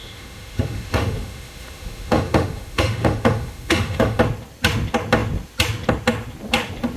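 Claw hammer striking the wooden formwork boards around a concrete pillar: a long run of quick, irregular blows with short pauses between groups.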